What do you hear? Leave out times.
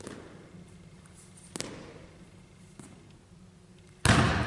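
Basketball bounces and a player's jab steps landing on a hardwood gym floor.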